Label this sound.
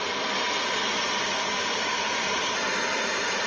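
propane torch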